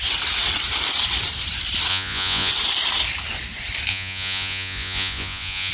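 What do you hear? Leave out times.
Dry onion tops rustling and crackling as red onions are pulled up and handled, in irregular bursts over a steady low rumble.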